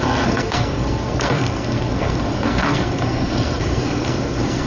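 A few sharp clacks and knocks, about four, spread over a steady low hum.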